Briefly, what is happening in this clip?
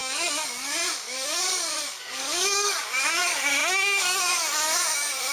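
Traxxas Jato 3.3 radio-controlled truck's two-stroke nitro engine, revving up and down over and over as the truck is driven.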